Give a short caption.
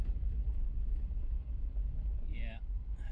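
Heavy, steady low rumble of a fifth-generation Toyota 4Runner on BFGoodrich KO2 all-terrain tyres driving over a washboard gravel road, heard from inside the cabin.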